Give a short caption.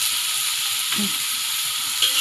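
Water spinach sizzling loudly in a hot wok as a splash of water hits the pan.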